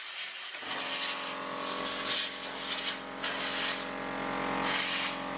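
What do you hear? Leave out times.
Steel wire brush scrubbing rust from a rear brake hub in repeated scraping strokes.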